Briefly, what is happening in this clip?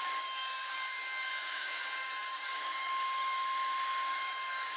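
Table-mounted router running steadily with a 45-degree bevel bit, cutting a bevel along the edge of a 1/4-inch MDF panel: a steady high whine over the hiss of the cut.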